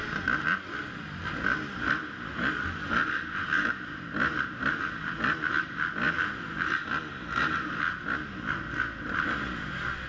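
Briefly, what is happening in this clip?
Several dirt bike engines at a motocross starting gate, including the rider's Yamaha YZ250F four-stroke single, idling and being blipped in uneven revs.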